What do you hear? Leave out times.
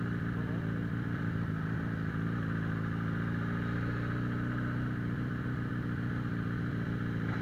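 Suzuki Bandit 650N's inline-four engine running at steady riding revs, heard from a camera mounted on the bike.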